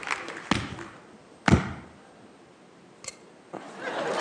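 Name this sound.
coins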